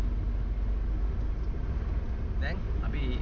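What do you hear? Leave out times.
Steady low rumble of a car being driven, heard from inside the cabin.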